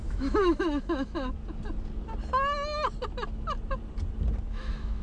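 Low, steady rumble of the Jeep Wrangler's engine at a crawl. Over it come several short voice-like calls that bend in pitch early on, then one longer held call about two and a half seconds in.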